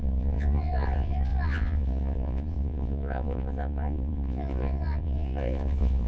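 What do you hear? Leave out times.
Alexander Dennis Enviro500 MMC double-decker bus heard from inside the upper deck while driving: a loud, steady low engine and drivetrain drone with a constant hum, and people talking over it.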